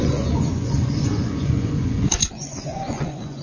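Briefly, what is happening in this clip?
Plastic trigger spray bottle squirting water onto potted plants.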